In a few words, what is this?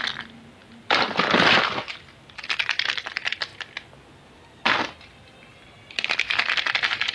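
plastic eggs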